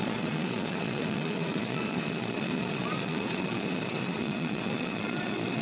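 Steady running noise of an E7 series Shinkansen heard inside the passenger car at speed: an even low rumble with a faint steady high tone above it.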